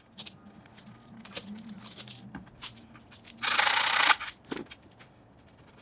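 Hand sanding of a carved wooden seat with a small handheld abrasive pad: scattered short, quiet scratching strokes, with one louder, longer stroke about four seconds in.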